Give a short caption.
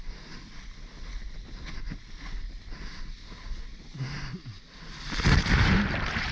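Water sloshing and splashing against a foam soft-top surfboard as it is paddled through small waves, picked up close to the water surface.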